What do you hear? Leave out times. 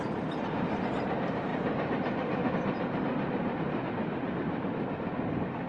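Long freight train of open-top hopper cars rolling past on the rails.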